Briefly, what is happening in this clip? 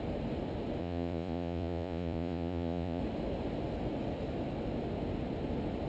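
Steady, loud rush of water being pumped up and over the FlowBoarder's sheet-wave ride surface, a constant low-pitched noise without change.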